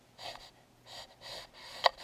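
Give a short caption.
Kitten sniffing and breathing right against a GoPro's microphone, with fur rustling over the camera and two sharp knocks on the housing.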